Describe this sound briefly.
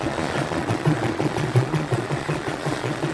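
CNY E960 portable embroidery machine stitching out a design: a fast, steady clatter of needle strokes as the hoop carriage steps the fabric along.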